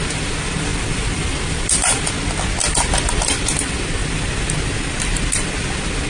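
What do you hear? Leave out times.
Plastic DX Command Twin Buckle toy being handled and turned over in the hands.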